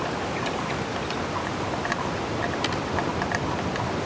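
Steady outdoor ambience: an even hiss of distant surf with faint, short chirps and ticks scattered through it. A gusting of wind on the microphone cuts off just after the start.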